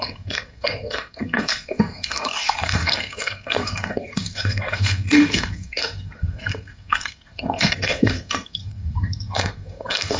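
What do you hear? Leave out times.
Close-miked chewing of soft gummy worm candy: faint, scattered mouth clicks and smacks.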